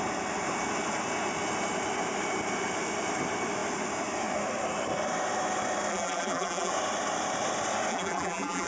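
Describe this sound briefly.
New Holland CS6050 combine harvester running while cutting rice, its engine and threshing machinery making a steady drone that grows gradually louder as it comes nearer.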